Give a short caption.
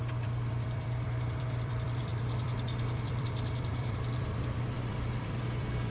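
International 1256 tractor's turbocharged six-cylinder diesel running steadily under load, driving a Schweiss snow blower that is throwing snow.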